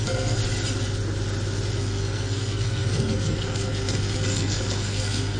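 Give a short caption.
A steady low hum, with faint ticking and scraping from a whisk being stirred through béchamel sauce in a small saucepan.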